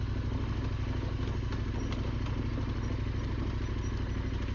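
Motorcycle engine running steadily and heard close, with an even pulsing beat and scattered light clicks.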